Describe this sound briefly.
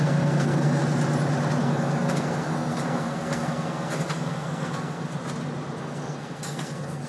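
EMD SW1200 switcher locomotive, a 12-cylinder two-stroke diesel, pulling a passenger train past.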